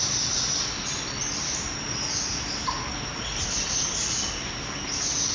Shuishang Ln., Puli Township - In the bamboo forest edge
Birds singing, In the bamboo forest edge, Sound streams, Insects sounds
Zoom H2n MS+XY
Nantou County, Taiwan, 28 April 2016, ~09:00